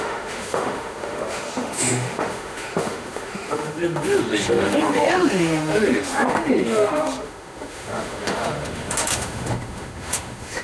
Milano, Italy - Entering the offices
entering the Offices: from street, into the main hall, crossing the cafeteria, and then into the elevators
November 2012